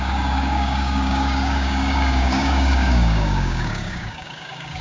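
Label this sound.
tractor engine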